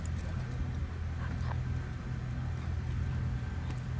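A portable generator running, giving a steady low engine hum.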